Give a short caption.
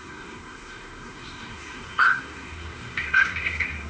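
Birds chirping in short bursts.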